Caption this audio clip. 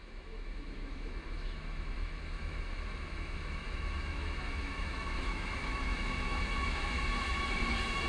Electric Train Pulls Up
A Deutsche Bahn DB electric RE (regional) train pulling up at a station (Gesundbrunnen, Berlin).
Recording binaurally using Primo EM258s into a Sony PCM A10.